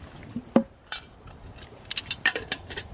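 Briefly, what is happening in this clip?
Wood campfire crackling with scattered pops, mixed with metal clinks and knocks as a flask and a small steel pot with its lid are handled.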